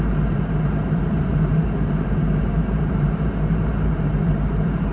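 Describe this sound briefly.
Steady drone inside the cabin of a Boeing 717-200 airliner, from its rear-mounted Rolls-Royce BR715 turbofans and the rush of air. It is an even, unchanging noise with a strong deep hum.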